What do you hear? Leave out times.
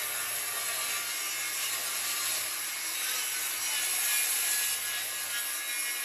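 Corded circular saw ripping lengthwise through a freshly milled softwood slab, cutting steadily under load. It is making 2x4s by a freehand cut along a traced line.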